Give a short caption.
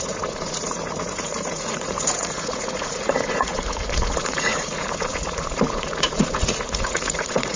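Food cooking in a pot over an open fire.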